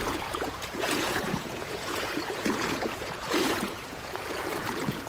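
Water splashing and sloshing around legs wading upstream through a shallow creek, in uneven surges about once a second over the creek's steady running water.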